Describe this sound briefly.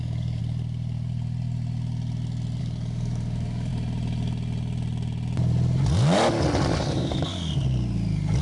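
Porsche 991.1 Turbo S twin-turbo flat-six through a Fi Exhaust valvetronic catback with quad tips and catless downpipes, idling steadily.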